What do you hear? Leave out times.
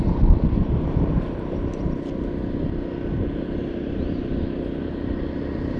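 Wind buffeting the microphone in uneven gusts, with a steady low hum underneath and a few light clicks.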